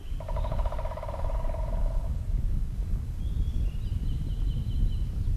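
Wild animal calls: a high, thin, rapidly pulsed trill that ends just after the start and returns for about two seconds near the end, and a lower, buzzing, rapidly pulsed call lasting about two seconds shortly after the start, over a steady low rumble.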